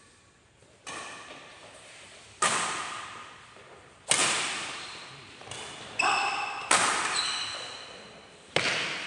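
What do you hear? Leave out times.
Badminton rackets smacking a shuttlecock in a fast doubles rally.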